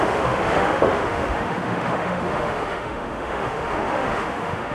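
Sailboat under way at sea: water rushing and splashing past the hull with steady wind buffeting the microphone.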